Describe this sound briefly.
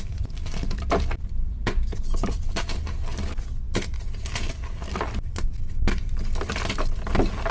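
Blocks of dyed gym chalk crushed and squeezed by hand, making dense, crisp, irregular crunching and crumbling with many sharp cracks.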